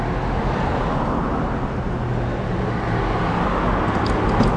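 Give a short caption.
Steady rush of road and wind noise from riding a bicycle on a road with motor traffic.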